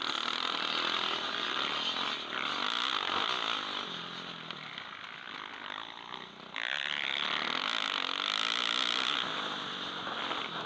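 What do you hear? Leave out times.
Motocross bike engine under hard riding, heard from the rider's helmet camera, its revs rising and falling again and again as the bike is ridden round the track.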